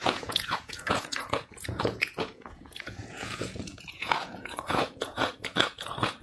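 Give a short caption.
Green-coloured ice rings with powdery frost inside being bitten and chewed.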